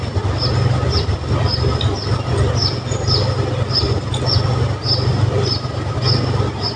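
A bird chirping over and over, short high chirps evenly spaced about twice a second, over a faint low steady hum. Near the end a spoon clinks against a bowl.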